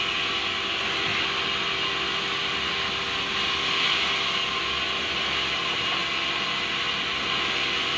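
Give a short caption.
Sawmill band saw running and ripping lengthwise through a large rubberwood log: the steady rasp of the blade in the wood over the machine's hum, with a few held tones.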